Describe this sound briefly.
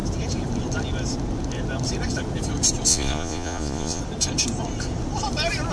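Steady low road and engine rumble inside a car's cabin at highway speed, with faint, indistinct talking in the background.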